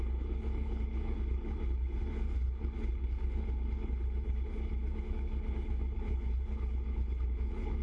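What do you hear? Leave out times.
Motorcycle cruising at steady highway speed: a constant engine drone under heavy wind rush and road rumble.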